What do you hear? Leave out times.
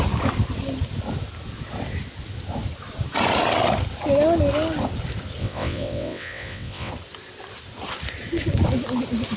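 A horse blowing hard through its nostrils close to the microphone, three short snorts.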